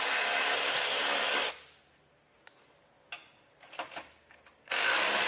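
A cordless electric ratchet with a 16 mm socket runs with a steady whine for about two seconds, backing out a frame-guard bolt. It stops, a few light clinks follow, and it starts again about four and a half seconds in.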